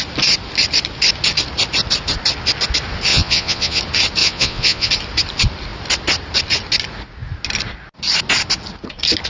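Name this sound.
water tap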